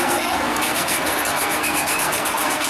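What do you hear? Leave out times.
Sandpaper rubbing against a small wooden top spinning on a wood lathe, a steady rasping hiss with the lathe running underneath.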